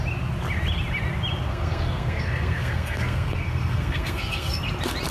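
Birds chirping, short scattered calls over a low steady outdoor rumble, with a few faint clicks.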